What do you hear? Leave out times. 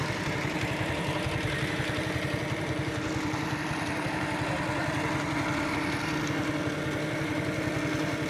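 Small engine idling steadily, an even hum with a fast low pulse that holds without change.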